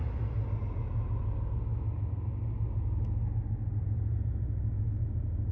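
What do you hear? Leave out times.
Steady low outdoor rumble with an even pulse.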